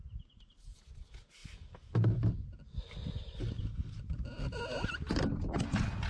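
Paper and cardboard handling: a rolled scratch-map poster being drawn out of a cardboard poster tube and unrolled, rustling, with a loud thump about one and a half seconds in and sharp knocks near the end as the camera is picked up and moved.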